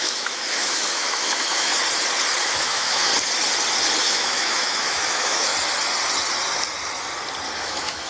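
Small handheld fire extinguisher spraying onto the embers of a disposable barbecue: a steady, loud hiss, a little softer from about seven seconds in.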